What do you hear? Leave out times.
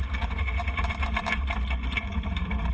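Go-kart engine running steadily with a heavy low rumble as the kart drives through snow.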